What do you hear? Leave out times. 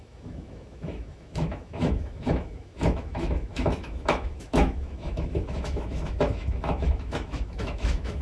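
Hand screwdriver driving a screw through a steel light-fitting bracket into the ceiling, with irregular clicks and knocks as the screw turns and the hand regrips.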